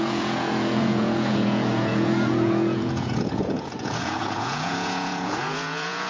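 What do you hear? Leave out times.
Mud-racing truck engines revving hard, the pitch climbing and dropping with the throttle.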